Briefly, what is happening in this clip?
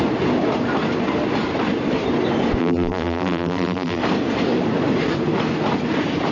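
Passenger coaches of a locomotive-hauled train rolling past close by. There is a steady rumble and a continuous run of sharp wheel clicks as the wheels cross rail joints.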